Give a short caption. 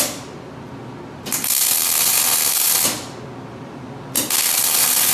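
Electric arc welding on steel.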